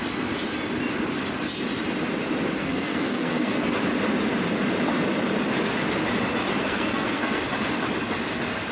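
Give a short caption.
Double-stack intermodal well cars of a freight train rolling past on the rails: a steady rumble with scattered clicks of wheels over the track.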